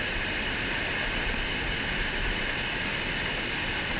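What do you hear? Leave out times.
Small mountain brook running over rocks: a faint, steady rush of water.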